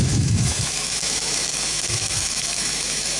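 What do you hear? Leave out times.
Food frying faintly in a pan, a soft steady sizzle with fine crackles.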